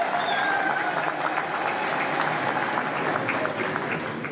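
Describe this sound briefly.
Large crowd of graduates applauding and cheering in a hall.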